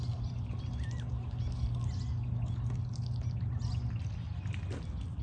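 Ducks dabbling in a plastic kiddie pool, with water splashing and dripping from their bills and small birds chirping, over a steady low hum.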